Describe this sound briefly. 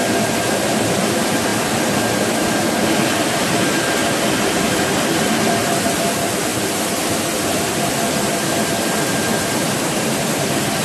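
Corn-milling plant machinery running with a loud, steady drone.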